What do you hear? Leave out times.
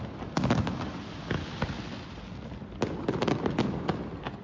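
Aerial fireworks display: shells bursting in repeated volleys of sharp bangs and crackling, over low booms.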